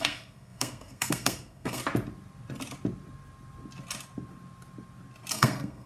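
Irregular clicks and taps of hard plastic parts and small screws and nuts being handled by hand while fastening hardware into a 3D-printed blaster stock, with one louder knock about five and a half seconds in.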